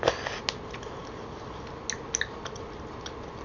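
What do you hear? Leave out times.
Close-miked chewing of a bite of raw fish dipped in raw egg yolk.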